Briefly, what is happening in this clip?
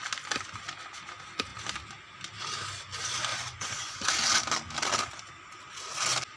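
Thin sheet of paper crinkling and tearing as it is handled and slit with a very sharp, needle-thin knife ground from an old saw blade.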